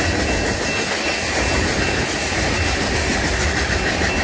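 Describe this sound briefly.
Freight cars of a long mixed freight train rolling past close by: a steady, loud rumble of steel wheels on rail with rhythmic clickety-clack.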